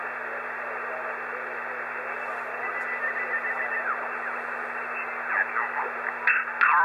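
Steady band-limited static hiss from a homebrew HF amateur receiver listening on single-sideband, with faint sliding tones drifting through as the tuning knob is turned. A station's voice comes in near the end.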